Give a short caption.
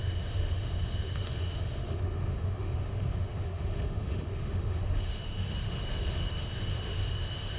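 Ride noise of a bicycle rolling along tarmac on road tyres: a steady low rumble of wind on the microphone and tyres on the road surface.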